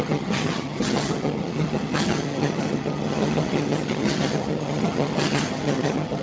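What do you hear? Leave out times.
Long container freight train passing close by at speed: a steady rumble of wagons with repeated sharp clicks of wheel clatter on the rails throughout.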